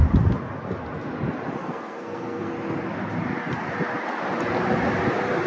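Steady outdoor background noise: an even hiss with a faint hum running under it, and a few light knocks in the first half-second.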